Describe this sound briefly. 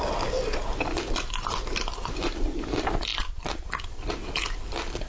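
Biting and chewing a block of packed, frozen shaved ice: dense crisp crunching and crackling as the ice breaks between the teeth.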